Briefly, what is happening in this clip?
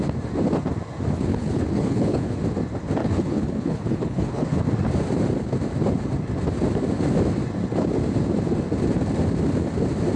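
Express train running along the track: a steady, loud rumble of wheels on the rails, with no breaks and no change in pace.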